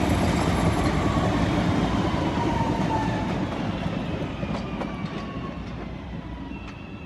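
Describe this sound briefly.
CTA Red Line electric rapid-transit train passing on the elevated tracks.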